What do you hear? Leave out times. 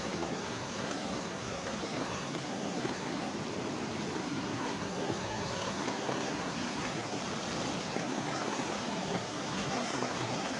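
Fast-flowing floodwater rushing past in a steady, even hiss of moving water, with a few brief clicks.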